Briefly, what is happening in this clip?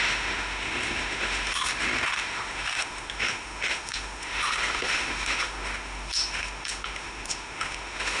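Plastic snack packet crinkling and crackling as it is handled, with crunching of crisps being eaten.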